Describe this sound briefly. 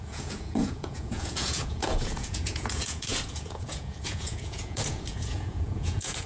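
Close-up handling of a plastic toy vending-machine capsule, a stream of sharp clicks and scratchy rustles: the paper label band is torn and peeled off.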